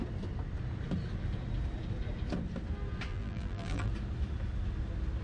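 Steady low rumble of street traffic, with a few sharp clicks and knocks scattered through it.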